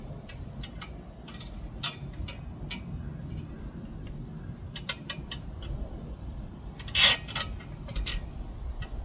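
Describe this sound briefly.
Ratchet wrench clicking in short, irregular runs with scattered single clicks and knocks, as a stubborn bolt on a side-by-side's front bumper is worked in and snugged down.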